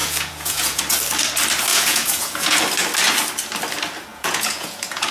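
Handling noise from assembling a plastic toy tool bench: the paper instruction sheet rustling and plastic parts clicking against each other, as a run of small irregular clicks and rustles.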